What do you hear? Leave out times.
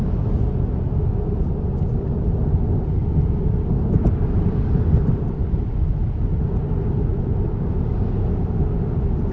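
Steady road and tyre noise inside the cabin of a Tesla electric car cruising at about 70 mph, a low, even rumble with no engine note.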